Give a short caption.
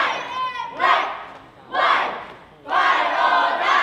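A cheerleading squad shouting a cheer in unison, in short chanted phrases with brief gaps between them.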